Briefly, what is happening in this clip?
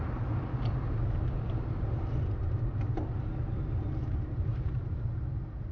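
Street traffic heard from a moving bicycle.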